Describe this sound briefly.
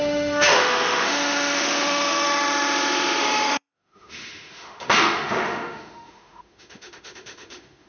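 Thickness planer running with a steady multi-toned whine, its pitch shifting as boards feed through.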